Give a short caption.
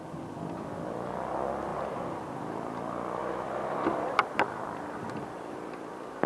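Open-air soccer-field ambience: scattered distant voices and shouts, with several sharp thuds of a soccer ball being kicked.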